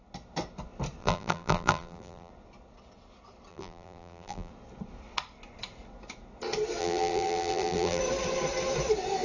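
A rubber spatula taps and scrapes against a stand mixer's steel bowl and flat beater in a quick run of clicks. About two-thirds of the way in, the stand mixer is switched on and runs steadily, beating cookie dough.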